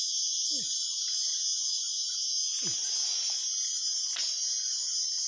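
Steady high-pitched drone of insects. Two short low sounds falling in pitch come about one and three seconds in, and a single sharp click, the loudest sound, about four seconds in.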